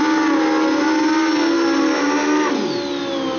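Pro Street drag motorcycle engine held at high revs through a burnout as the rear tyre spins in smoke. The revs drop sharply about two and a half seconds in, with a high whistle sliding down, then climb again near the end.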